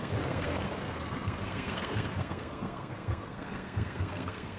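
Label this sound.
water splash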